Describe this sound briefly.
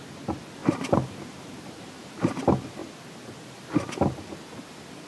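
Saito FA-72 four-stroke model aircraft engine, converted to spark ignition, being flipped over by hand at the propeller.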